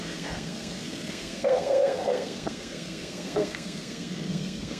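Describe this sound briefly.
Steady hiss of falling rain, with a few faint clicks and knocks on top of it.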